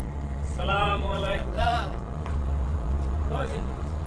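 A few short spoken exclamations by a man, about a second, two seconds and near four seconds in, over a steady low hum.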